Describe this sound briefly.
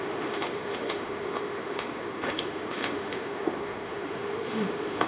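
Hands handling cellophane tape on a hanging plastic baby-mobile toy: faint, irregular crinkles and small clicks.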